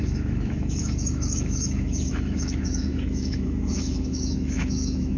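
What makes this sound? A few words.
insects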